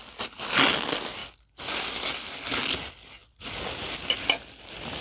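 Tissue paper crinkling and rustling as it is unwrapped from a gift tumbler, in three stretches with brief pauses about one and three seconds in.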